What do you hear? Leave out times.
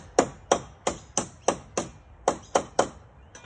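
Hand hammer driving nails into timber.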